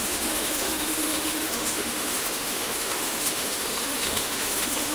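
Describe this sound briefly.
Steady rain with a roll of thunder.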